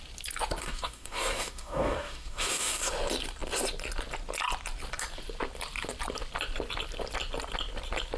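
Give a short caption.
Close-up eating sounds of a person biting and chewing spicy noodles with fish balls and fish cakes.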